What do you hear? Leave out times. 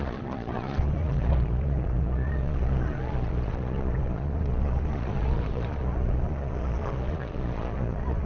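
A steady low engine hum drones on, with faint distant voices over lapping water.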